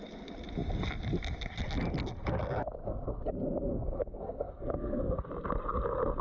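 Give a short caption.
Muffled underwater water noise with gurgling bubbles, as heard through a GoPro's housing, changing abruptly a few times.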